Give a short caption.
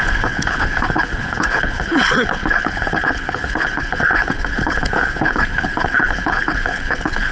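Mountain bike ridden fast on a rough dirt trail: a constant clatter of rattling and knocking as the bike and the camera on it jolt over the ground, over a steady hiss.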